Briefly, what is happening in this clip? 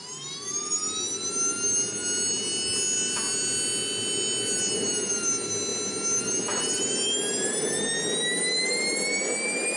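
KingTech K142 G4 model jet turbine going through its automatic start sequence.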